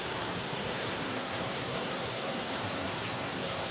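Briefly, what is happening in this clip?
Steady, loud rush of white water as a waterfall stream cascades over boulders.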